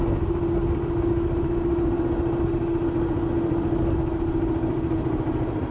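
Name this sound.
go-kart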